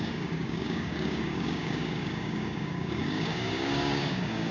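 Single-cylinder four-stroke motorcycle engines of a Suzuki GS 150 and two 70cc Unique bikes running hard under load while pulling against each other on a tow rope. The engine note swells and falls about three seconds in.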